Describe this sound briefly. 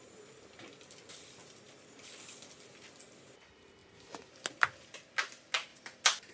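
Plastic bag rustling.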